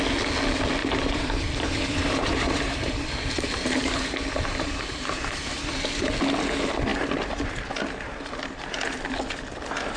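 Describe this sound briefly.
Mountain bike in motion heard from an on-bike action camera: wind rumble on the microphone, rolling tyre noise with a steady hum, and small rattles and ticks.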